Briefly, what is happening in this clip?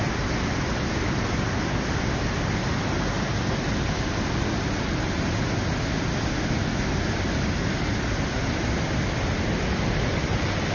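Loud, steady rush of whitewater: a mountain creek tumbling through boulder rapids and pouring over the lip of a waterfall.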